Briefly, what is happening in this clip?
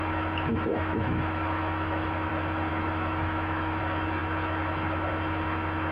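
Steady electrical mains hum over quiet room tone.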